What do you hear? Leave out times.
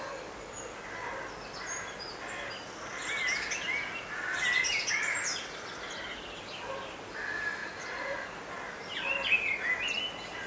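Songbirds singing faintly, a series of short repeated chirping notes and twitters.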